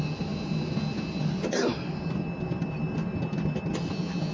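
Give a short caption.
Steady low hum of a quay crane's machinery, heard from the operator's cab as the spreader works over the containers.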